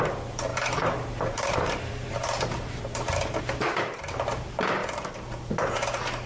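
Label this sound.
ratchet wrench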